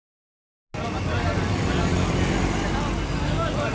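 Dead silence for about a second, then a steady bed of street ambience: traffic noise with faint background voices.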